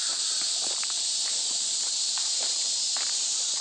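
Footsteps crunching on a gravelly dirt path at a steady walking pace, over a steady high-pitched drone of insects in the surrounding trees.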